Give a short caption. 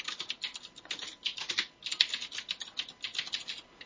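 Typing on a computer keyboard: quick, uneven runs of keystrokes with brief gaps between them.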